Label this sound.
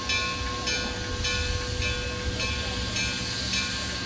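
steam locomotive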